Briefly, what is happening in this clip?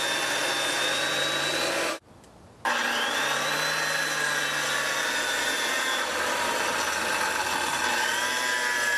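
Small electric circular saw cutting shallow score lines into a concrete slab, its high whine wavering up and down in pitch as the blade grinds along the cut.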